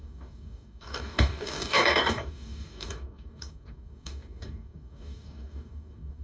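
Handling noise: a short scraping, clattering burst about half a second in, then a few faint clicks, as objects are moved about.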